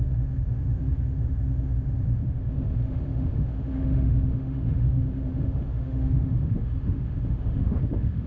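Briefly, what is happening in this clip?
Motorboat underway, heard from on board: the engine runs in a steady low rumble mixed with wind and water noise.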